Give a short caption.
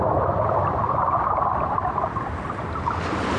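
Seawater moving over sand and pebbles, heard through hydrophones: a muffled, churning rush and gurgle.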